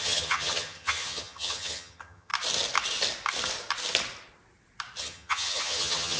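Small geared mechanism clicking and ratcheting in repeated short runs of about half a second to a second and a half, with brief pauses between and a longer pause about four and a half seconds in.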